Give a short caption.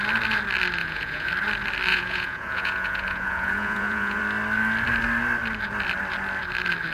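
Citroën AX GTi Group N rally car's four-cylinder engine heard from inside the cabin at full stage pace, its pitch climbing under acceleration and dropping sharply again and again as the driver changes gear and lifts for corners.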